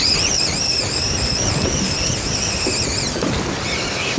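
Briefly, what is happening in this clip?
Wind buffeting the microphone and water lapping against a boat.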